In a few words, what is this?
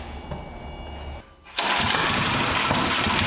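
small engine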